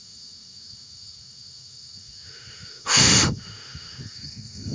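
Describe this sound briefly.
Insects chirping in a steady, evenly pulsing high chorus.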